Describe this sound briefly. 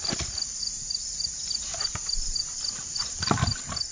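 A steady chorus of night insects with a rapid, even pulsing trill.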